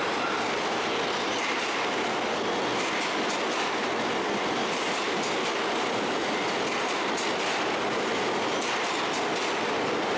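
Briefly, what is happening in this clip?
A New York City subway train running through the station on another track: loud rumble and clatter of steel wheels on rail.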